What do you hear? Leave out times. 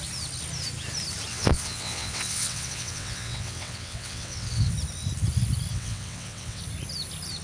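Many short, quick chirps from small birds keep going throughout over a low rumble.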